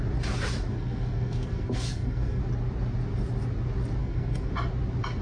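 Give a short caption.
Person eating a meal.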